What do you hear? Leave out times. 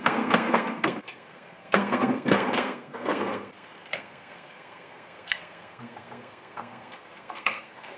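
Steel hand tools clanking and knocking against a rusty old diesel engine as it is taken apart.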